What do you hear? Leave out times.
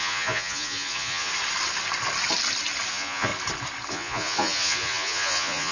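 Sliced onions sizzling in hot oil in a steel pot as they are browned, with scattered clicks from stirring.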